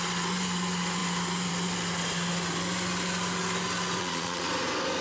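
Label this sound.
tractor engine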